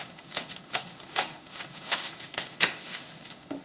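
Kitchen knife cutting the tough core out of a quarter of raw green cabbage on a wooden cutting board: a run of sharp, crisp cuts and knocks, about two or three a second, irregularly spaced.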